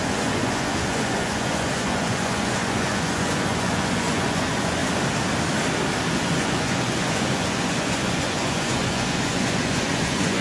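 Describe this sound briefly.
Industrial sheet-fed thermal laminator line running: Heidelberg feed head, laminating rollers and flying-knife cross cutter, laminating 5 mil PET film on both sides and flush-cutting sheets at about 4600 sheets an hour. It makes a loud, steady mechanical running noise with a fine rapid ticking on top.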